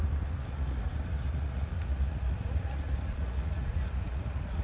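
Motorcycle engine running with a steady low rumble.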